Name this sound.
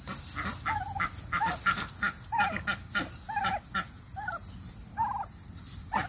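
turkey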